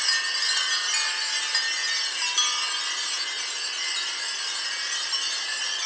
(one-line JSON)
{"title": "Nara, Tagawa, Fukuoka, Japan - 3000 Glass Wind Chimes at Byodoji", "date": "2019-08-17 12:53:00", "description": "Byodoji hangs a collection of more than 3000 glass wind chimes every summer.", "latitude": "33.62", "longitude": "130.81", "altitude": "68", "timezone": "Asia/Tokyo"}